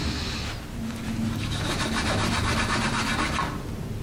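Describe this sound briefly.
Lint-free cloth rubbing quickly back and forth over a mahogany curtain pole, buffing a filled repair coated with liquid scratch cover to bring back its sheen.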